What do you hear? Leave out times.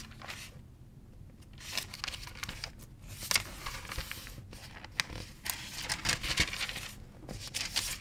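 Paper pages of a book being turned and handled.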